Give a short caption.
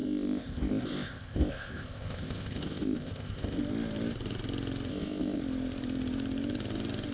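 KTM enduro motorcycle engine running under constantly changing throttle as it is ridden along a trail.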